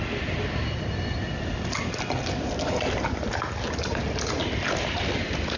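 Dog chewing a treat: irregular short crunchy clicks starting about two seconds in, loudest near the end.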